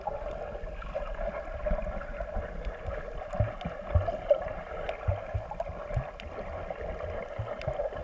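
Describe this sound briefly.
Muffled underwater sound: a steady hum with frequent, irregular low thumps of water moving against the submerged recorder.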